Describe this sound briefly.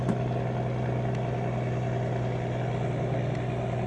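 Fishing boat's marine diesel engine running steadily, an even low drone.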